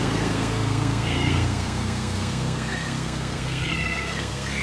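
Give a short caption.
Cats meowing in short, high calls, a handful of times. Under them a motor vehicle is heard.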